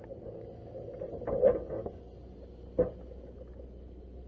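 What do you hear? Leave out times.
Underwater sound picked up by a camera in a waterproof housing inside a submerged crab pot: irregular muffled knocks and clicks over a low steady rumble.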